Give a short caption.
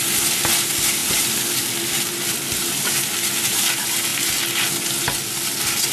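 Spinach, garlic and melting processed cheese sizzling in a frying pan, with wooden chopsticks stirring and tapping against the pan now and then. A steady low hum runs underneath.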